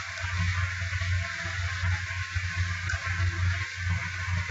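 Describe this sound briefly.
Three short, sharp computer clicks advancing the presentation slides.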